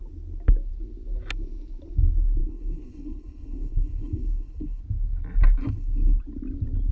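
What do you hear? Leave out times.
Band-powered speargun firing underwater.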